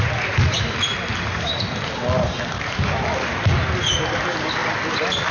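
A table tennis rally: the celluloid ball is struck by bats and bounces on the table, giving a run of short, sharp clicks spaced irregularly a fraction of a second to a second apart.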